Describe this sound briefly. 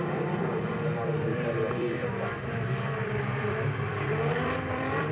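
Several folk-race cars racing on a circuit, their engines revving up and down over one another as the pack works through the corners.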